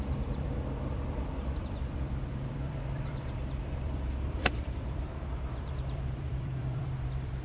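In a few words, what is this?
golf club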